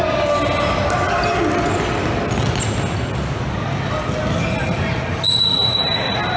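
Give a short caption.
Futsal ball being kicked and bouncing on a hard indoor court, with a few sharp thuds, under shouting voices of players and spectators that echo in the gym hall.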